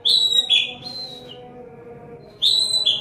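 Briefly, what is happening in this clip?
A caged murai batu (white-rumped shama) singing prenjak (prinia) calls it has learned to mimic.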